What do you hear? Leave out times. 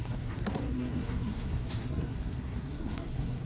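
Steady low room rumble with a few faint knocks and rustles while a table microphone is shifted into position for a speaker; there is no stick mic.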